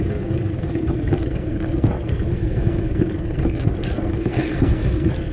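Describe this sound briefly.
Boat engine running steadily, a constant low hum with a few light knocks and clatters over it.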